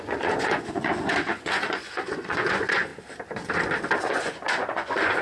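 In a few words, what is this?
clicks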